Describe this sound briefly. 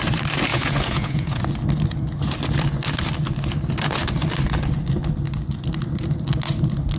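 Paper instruction booklet rustling and crinkling in the hands as it is held up and its pages are turned, with scattered sharper rustles over a steady low hum.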